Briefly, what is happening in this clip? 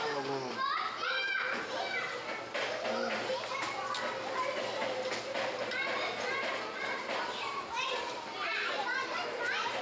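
Children playing, their high voices calling and chattering over one another throughout.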